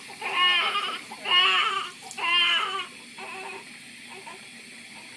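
Newborn baby crying: three loud, high wails in the first three seconds, then weaker whimpering cries, while his head is washed under a running tap. Faint running water from the faucet underneath.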